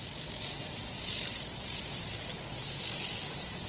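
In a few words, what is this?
sprayer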